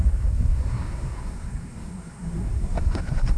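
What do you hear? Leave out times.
Wind rumbling on the microphone as a low, uneven buffeting, with a few light clicks and knocks.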